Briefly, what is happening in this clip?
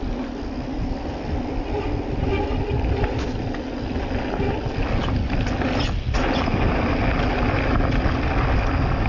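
Mountain bike riding down a rough dirt trail: wind buffeting the microphone and tyres rolling over loose ground, with knocks and rattles from the bike.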